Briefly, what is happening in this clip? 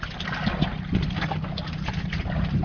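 Wind and water sounds on an outrigger boat at sea: a steady low drone under wind on the microphone and water moving against the hull, with scattered light knocks.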